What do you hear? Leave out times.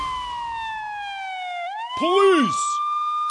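A police siren wails.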